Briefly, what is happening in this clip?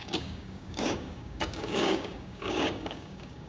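Metal bolts, nuts and washers clinking and knocking as they are picked up and set down on a table by hand: about six irregular clinks.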